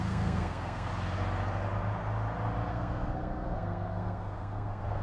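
Porsche 718 Boxster GTS's turbocharged flat-four engine pulling under acceleration, its pitch climbing for a couple of seconds and then dropping sharply about two-thirds of the way through as it shifts up a gear.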